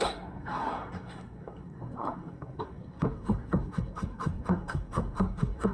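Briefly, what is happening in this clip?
Kitchen knife mincing fresh ginger on a plastic cutting board. A loud run of knocks and scrapes comes first as knife and ginger are handled.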